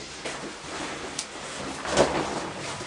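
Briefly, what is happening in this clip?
Rustling of a heavy hooded coat being pulled on, with several sharp clicks and knocks.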